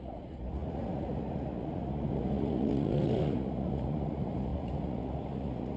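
City street traffic with a steady low rumble; about halfway through, a passing vehicle's engine grows louder and then drops in pitch as it goes by.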